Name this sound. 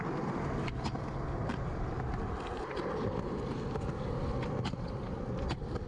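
skateboard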